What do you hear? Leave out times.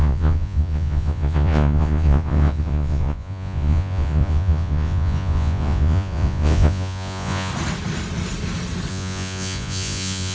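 CSX freight train of covered hopper cars rolling past close by: a loud, steady low rumble with many rail-joint clicks and clanks from the wheels.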